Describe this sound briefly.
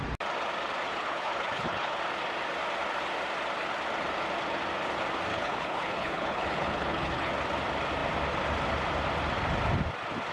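Diesel engines of parked fire engines and ambulances running steadily at idle, a continuous mechanical drone. It changes abruptly a few times as the shots are cut.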